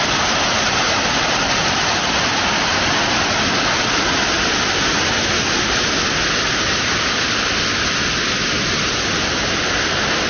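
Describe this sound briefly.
Small waterfall pouring over a rock slab into a pool: a steady rush of water.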